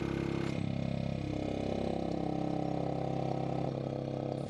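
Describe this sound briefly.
Electric vacuum pump running with a steady hum.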